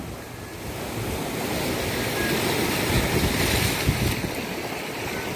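Sea waves washing and breaking over shoreline rocks, the wash swelling in the middle and easing off, with wind buffeting the microphone.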